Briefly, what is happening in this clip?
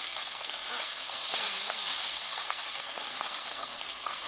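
Pabda fish frying in hot mustard oil in an aluminium karahi: a steady high sizzle with scattered crackles.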